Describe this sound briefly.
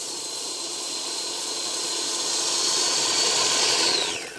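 The 80 mm electric ducted fan of an E-Flite F-16 Falcon model jet whining at low power as the jet taxis over grass, growing louder as it comes closer.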